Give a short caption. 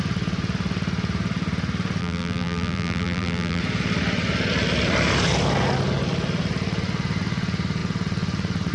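Heavy diesel trucks running steadily, a low, even engine drone.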